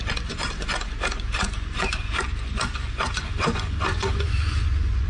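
Knife shaving a wooden bow stave: quick short clicking strokes, about four a second, that stop about four seconds in, over a low steady rumble.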